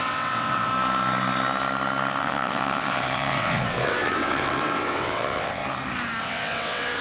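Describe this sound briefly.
Raptor 90 RC helicopter's nitro two-stroke engine and rotor blades in 3D flight, the note rising and falling with each manoeuvre.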